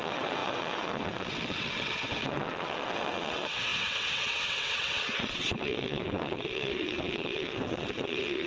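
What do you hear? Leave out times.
Steady rush of wind on the microphone together with the running hiss of a zipline trolley on its steel cable at speed.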